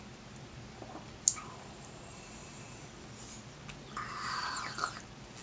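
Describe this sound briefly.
A man drinking juice from a small bottle: quiet sips and swallows.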